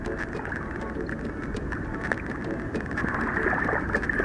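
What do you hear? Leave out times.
Steady low rushing noise of water and air at the shoreline, with frequent small clicks and taps from a handheld camera being moved close around a sea star.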